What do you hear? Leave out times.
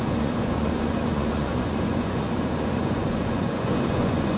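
Steady cabin noise of an Airbus A320 climbing after take-off: jet engines and rushing air.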